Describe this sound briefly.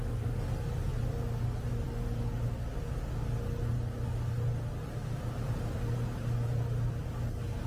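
Twin 7.4-litre MerCruiser V8 inboard engines of a Sea Ray 330 Sundancer running steadily under way at speed, with a steady low hum over rushing wind and water.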